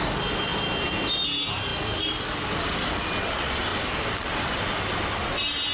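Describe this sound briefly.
Steady street traffic noise, with a few short high tones and faint voices over it.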